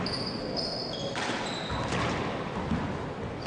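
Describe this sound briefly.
Handball rally: the hard rubber handball slapped by hand and smacking off the front wall and wooden floor in sharp irregular hits, each echoing briefly. Short high squeaks of players' shoes on the wooden court floor come between the hits.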